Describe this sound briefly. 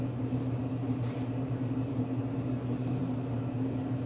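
Steady low electrical hum of a running fan or kitchen appliance, with a few faint clicks from eating and the spoon.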